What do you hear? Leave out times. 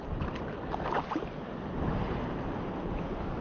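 Shallow surf washing and sloshing around a tarpon held by the tail in the wash, with a few brief splashes. Wind buffets the microphone throughout.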